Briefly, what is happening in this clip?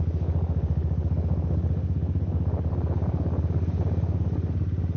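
Motorcycle engine running steadily at low road speed, heard from the rider's seat as a low, evenly pulsing exhaust beat.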